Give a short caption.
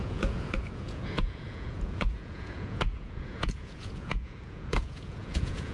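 Wooden baton striking the spine of a knife blade lodged in a knotty piece of pine, splitting it.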